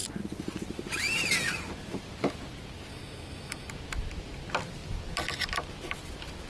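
Small metal clicks and taps from adjusting a metal bamboo rod planing form: a T-handle hex key turning a station's click adjuster and a dial depth gauge being set against the form. A brief squeak comes about a second in, and a quick run of clicks a little past the middle is the loudest part.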